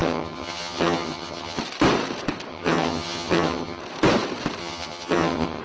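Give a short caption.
A multi-shot firework barrage firing.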